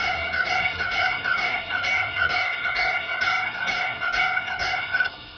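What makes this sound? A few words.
crossing bell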